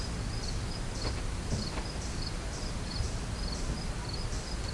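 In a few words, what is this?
insect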